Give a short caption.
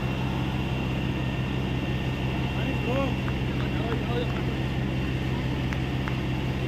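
A steady low engine-like drone with a thin high whine over it, and faint shouting voices of onlookers.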